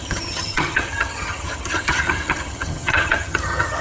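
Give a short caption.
Metal mesh sieve being shaken to sift cornstarch, giving light, irregular clicks and taps.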